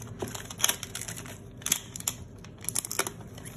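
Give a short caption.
Clear plastic shrink-wrap on a cardboard box being slit with a knife and peeled off. A few scattered clicks come first.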